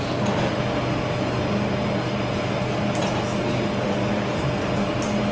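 Steady machine hum of a room, like a fan or ventilation, with a few fixed low pitches in it. A couple of faint clicks come about two and a half and four and a half seconds in.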